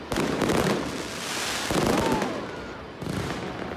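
Fireworks going off in quick succession: sharp bangs, one about a third of a second in and another a little past three seconds, with dense crackling from glitter shells between them.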